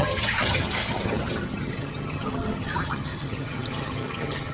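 Water splashing and dripping into a stainless steel kitchen sink as a wet puppy is rinsed and its fur wrung out, with short sharp drips now and then. A brief voice-like sound comes right at the start.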